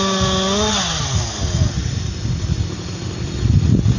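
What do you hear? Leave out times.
Two-stroke chainsaw held at high revs.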